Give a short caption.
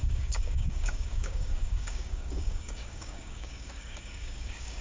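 Hooves of two Kajla sheep knocking and scraping on a vehicle's cargo floor as they are coaxed and helped down onto grass.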